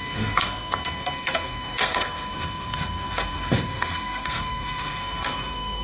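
Sharp metallic clicks and clacks of a compression tester's hose and quick-connect fitting being handled and moved between spark-plug holes on a VW 2.0 FSI engine head, the loudest about one and a half seconds in. A faint steady high tone runs underneath and stops near the end.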